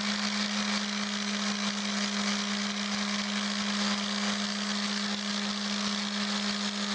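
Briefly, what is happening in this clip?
Electric mouse (detail) orbital sander running steadily, a constant hum over the hiss of its sanding pad working a balsa wood dragster body.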